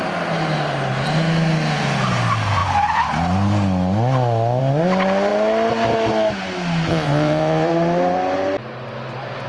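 Ford Sierra RS Cosworth rally car's engine taking a hairpin: the pitch falls as it slows for the bend, wavers with throttle blips, then climbs through the gears as it accelerates away, with a brief tyre squeal about two and a half seconds in. The sound cuts off abruptly near the end, leaving a fainter engine in the distance.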